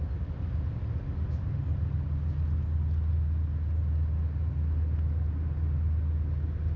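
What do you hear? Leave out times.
Boat engines running: a low, steady rumble that shifts in pitch a few times.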